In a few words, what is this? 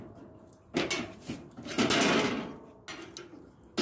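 handling noise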